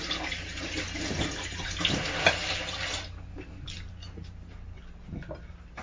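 Kitchen faucet running into a sink with a few clinks, shut off about three seconds in; only faint small clicks follow.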